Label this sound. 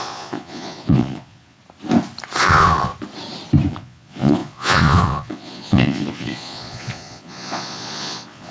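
breathing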